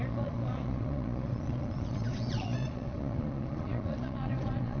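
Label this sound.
boat motor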